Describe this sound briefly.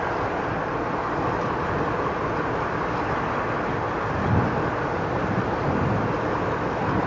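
Steady running noise of a train hauled by the preserved Class 52 'Western' diesel-hydraulic D1010, heard from an open carriage window as it comes slowly into a station.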